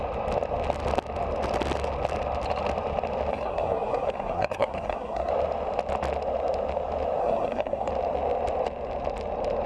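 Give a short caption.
Steady rush of wind over an onboard camera's microphone, with tyre noise and small crackles from the road surface, during a fast downhill ride.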